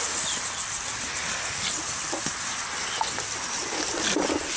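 Pigs rooting in a grass pasture, giving a few short grunts, the loudest about four seconds in, over a steady outdoor hiss.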